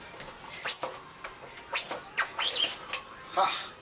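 A bird chirping: a few sharp, quickly rising chirps about a second apart, then a short vocal exclamation near the end.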